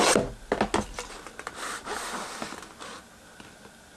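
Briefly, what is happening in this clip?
EK Vector2 RTX 4090 Strix/TUF waterblock, metal with a clear acrylic top, being handled and set down on a cardboard box.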